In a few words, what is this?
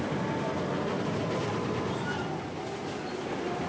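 boat engine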